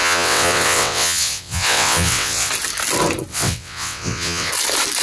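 Yellow padded kraft bubble mailer being opened and a bubble-wrapped spiral planner pulled out of it: crinkling of paper and plastic wrap in several bursts with short pauses.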